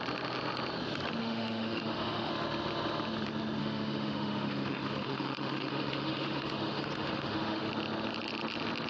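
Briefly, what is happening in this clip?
Motorcycle engine running at road speed.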